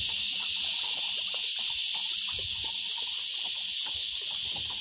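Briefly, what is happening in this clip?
A steady high-pitched drone of insects over the water.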